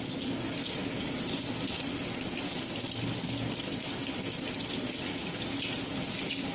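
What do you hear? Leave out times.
Kitchen tap running steadily into a sink with splashing, as raw chicken thighs are washed under it.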